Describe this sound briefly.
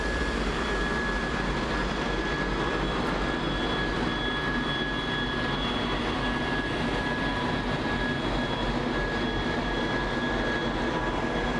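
TEP70BS diesel passenger locomotive moving slowly past, its 16-cylinder diesel engine running steadily with a high whine.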